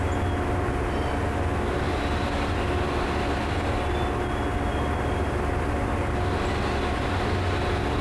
Soundscapes > Urban
A Spring Day With Machinery and Birds In A Residential Neighborhood-003
This is the last part of a 3 part field recording made one spring day of a residential neighborhood featuring road work and lots of chirping birds. This last part is not very busy.